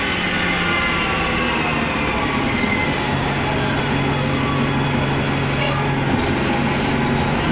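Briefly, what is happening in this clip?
Gillig Phantom transit bus heard from inside the passenger cabin while moving: engine and drivetrain running over steady road noise.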